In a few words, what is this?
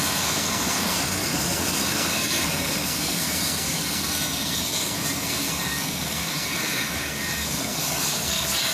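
turboprop aircraft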